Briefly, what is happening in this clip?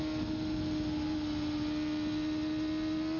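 BMW S1000RR inline-four racing engine running hard at high revs, its pitch rising and dipping with the throttle, with wind rush over the bike.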